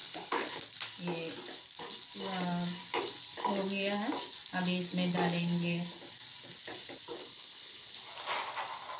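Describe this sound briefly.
Chopped vegetables sizzling in hot oil in a non-stick kadai, with a wooden spatula stirring and scraping the pan in frequent short strokes.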